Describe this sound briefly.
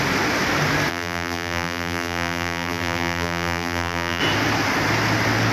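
Fast-flowing floodwater rushing across a street, a steady loud rush of water.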